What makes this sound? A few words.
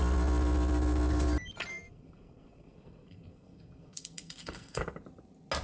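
espresso machine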